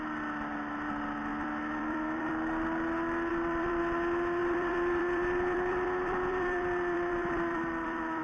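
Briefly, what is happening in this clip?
Motorcycle engine running at cruising speed, heard from the bike being ridden, its pitch rising and falling smoothly as the throttle opens and eases through a run of curves, with a steady rush of wind and road noise.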